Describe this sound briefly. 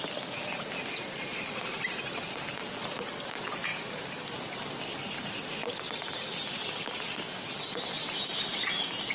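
Spring rain at a forest pond: scattered drops land as sharp taps, while birds sing in short phrases in the background.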